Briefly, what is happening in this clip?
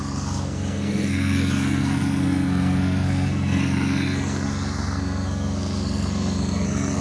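Farm tractor's diesel engine running steadily at road speed, heard from on board, with wind and road noise over it.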